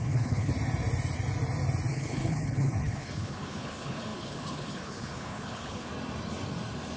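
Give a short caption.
Gas welding torch flame hissing steadily as it heats and welds a crack in a tractor engine block.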